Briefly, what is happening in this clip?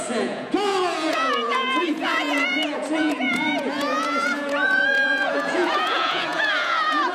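Crowd of spectators cheering and shouting, many voices overlapping.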